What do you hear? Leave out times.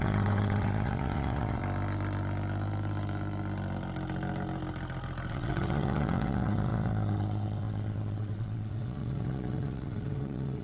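Diesel dump truck engines running and revving as the trucks pull away under load.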